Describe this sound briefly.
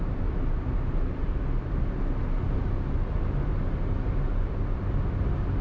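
Peugeot 206 being driven: steady engine and road rumble.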